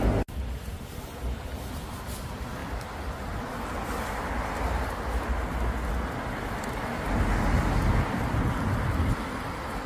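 Wind buffeting the microphone over a steady outdoor hiss, with gusty low rumbles; the sound drops out briefly about half a second in and cuts off near the end.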